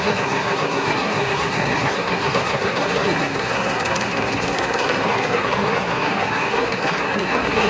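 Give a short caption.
An engine or motor running steadily with a fast, even rattle that does not change in speed.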